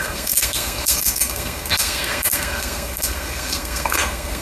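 Snow crab meat and shell being picked apart by hand: faint, scattered little clicks and crackles, several in a row, with no steady sound between them.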